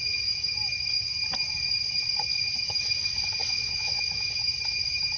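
Steady high-pitched insect drone, with faint short chirps and squeaks over it.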